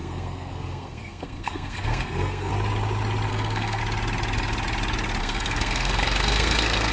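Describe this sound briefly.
Diesel engines of a JCB backhoe loader and a tractor running steadily, the JCB's engine working harder as it lifts its loader bucket.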